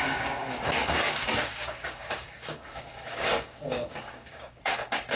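Plastic cone collar being handled and fitted around a small dog's neck: faint rustling with a few sharp clicks about a second in and a quick run of clicks near the end.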